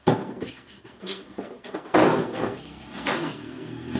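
Cardboard shipping boxes being handled and shifted on a stack: a series of knocks, scrapes and rustles of cardboard, the loudest knock about two seconds in.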